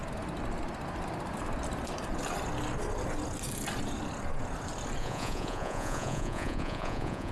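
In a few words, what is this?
wind noise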